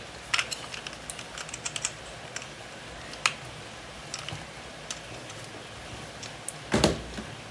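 A screwdriver working a screw on the shaft of a plastic spinning fishing reel: scattered light clicks and taps of metal on metal and plastic, with two louder handling knocks near the end.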